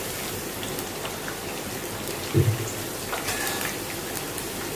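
Batter-coated cauliflower florets deep-frying in hot mustard oil in a kadai: a steady crackling sizzle, with a single dull knock about two and a half seconds in.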